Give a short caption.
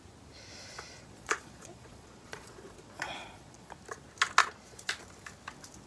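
Scattered light clicks and small rattles of a Xenith X2E+ football helmet's hardware being handled and adjusted.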